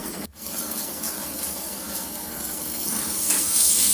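Pressure cooker on a gas burner hissing steam. About three and a half seconds in the hiss turns much louder and higher as steam escapes at the weight valve, the build-up to a cooker whistle.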